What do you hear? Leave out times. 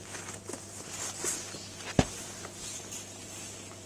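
Rustling and light knocks as a pair of Air Jordan 7 Retro sneakers is pulled on and adjusted by hand, the shoes shuffling on carpet.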